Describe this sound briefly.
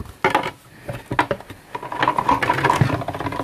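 Hand-cranked die-cutting machine pulling a cutting plate and die through its rollers.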